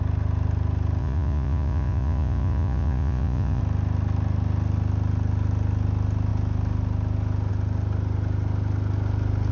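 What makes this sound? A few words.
engine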